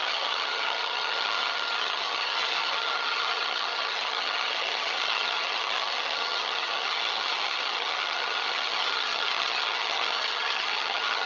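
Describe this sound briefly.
Table saw running steadily while a wooden panel is ripped through it, a constant motor whine and rush that barely changes.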